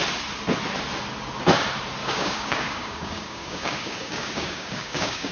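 Hands and bare feet padding on a training mat during a wheelbarrow walk: a string of soft, irregular thumps, the loudest about two seconds in.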